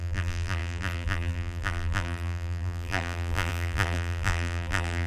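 Macaques chewing ripe mango close up: irregular wet smacking and clicking of lips and teeth, about three clicks a second, over a low steady rumble.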